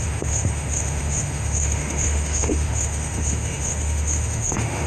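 Insects chirping in an even, high-pitched pulse repeated a few times a second, with a few faint knocks.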